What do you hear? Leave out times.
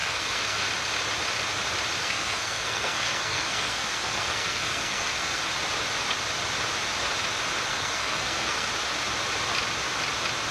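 Boeing 787-9 flight deck during the high-speed takeoff roll at takeoff thrust: a steady, even rush of engine, airflow and runway rolling noise, with a few light knocks.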